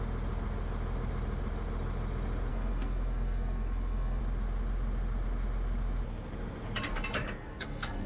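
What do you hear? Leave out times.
Tractor engine running steadily, heard from inside the cab.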